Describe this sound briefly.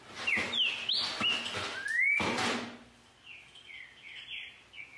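Green-winged saltator (trinca-ferro) singing loud, clear slurred whistles in two quick phrases.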